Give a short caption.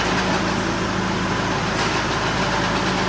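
2016 Wacker Neuson ST35 compact track loader's diesel engine running steadily as the loader arms are raised, with a few sharp knocks from the machine.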